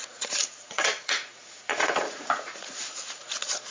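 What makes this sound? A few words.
card pack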